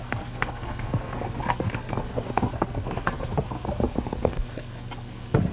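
Hoofbeats of several horses galloping away on a dirt trail, a dense irregular clatter. Near the end come two louder thumps, less than a second apart.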